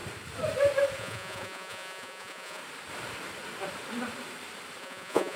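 Water spraying out of the rock wall of a newly dug well and splashing into the pool at its bottom, a steady rushing hiss. A voice calls out briefly about half a second in, and a single sharp knock comes near the end.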